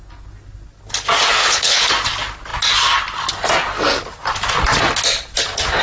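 A cat pushing into and pawing at a cardboard box, the box rustling and scraping on a wooden floor with many small knocks. It starts about a second in, after a short lull.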